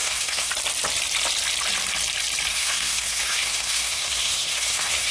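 Breaded squid rings deep-frying in hot oil: a dense, steady sizzle with a few light clicks, cutting off suddenly near the end.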